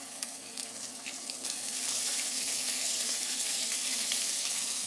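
Minced fresh ginger sizzling in hot olive oil in an enamelled pot, stirred with a silicone spatula. It has a few light ticks at first, and the sizzle grows louder about two seconds in.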